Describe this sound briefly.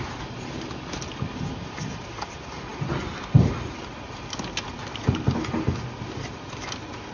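Hand-tool work on an RC truck's brass C-hub.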